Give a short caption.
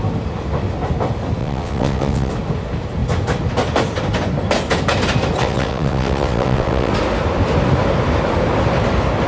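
Two trains passing each other.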